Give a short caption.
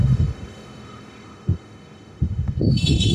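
A small motor scooter passing close by.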